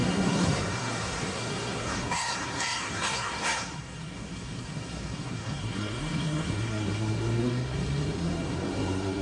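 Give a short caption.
Indonesian bus telolet horns playing four bursts of rapid, chiming multi-note toots.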